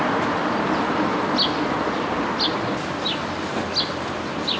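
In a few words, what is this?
hands rubbing couscous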